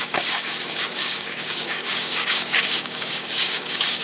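A stack of cardboard trading cards being handled and fanned out in the hands, the cards sliding and rubbing against each other in a continuous rustle made of many quick strokes.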